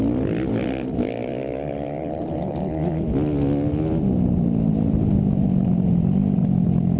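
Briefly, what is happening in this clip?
Motocross dirt bike engine revving up and down again and again under hard riding.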